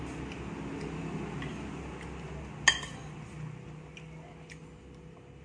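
Metal spoon clinking and scraping against a plate of rice, with a few light clinks and one sharp, louder clink about two and a half seconds in.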